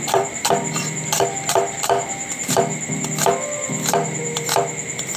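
Kitchen knife slicing onion on a wooden chopping board, the blade knocking the board in a steady rhythm of about three cuts a second.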